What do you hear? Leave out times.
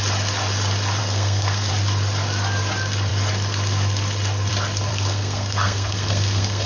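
Sambal chili paste sizzling and frying in oil in a wok.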